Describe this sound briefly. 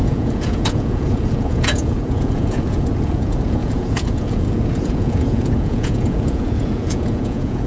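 Car driving heard from inside the cabin: a steady low rumble of engine and tyres on the road, with scattered light clicks and ticks.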